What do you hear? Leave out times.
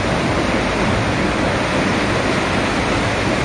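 The River Usk in spate: fast, high floodwater rushing past the stone bridge piers, a steady rushing noise.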